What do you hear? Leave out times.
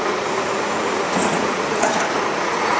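Scania front-lift garbage truck's diesel engine running with a low rumble while the hydraulic lift arms work.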